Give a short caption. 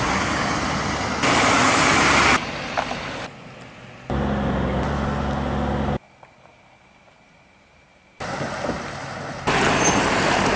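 Pickup truck driving: engine and road noise in several short clips that start and stop abruptly at the edits.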